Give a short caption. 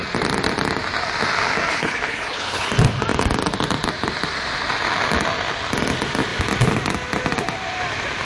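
Large aerial fireworks display: shells bursting in rapid, continuous volleys of bangs and crackle, with crowd voices underneath.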